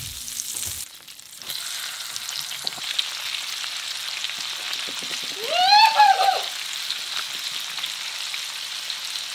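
Perch fillets frying in butter in a stainless steel skillet, a steady sizzling hiss. About six seconds in, a short high-pitched sound rises and falls in pitch over the sizzle.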